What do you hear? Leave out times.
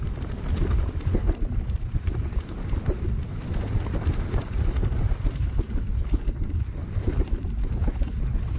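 Wind buffeting an action camera's microphone as a mountain bike descends a rough, muddy trail at speed, with a dense run of knocks and rattles from the tyres and bike over the bumpy ground.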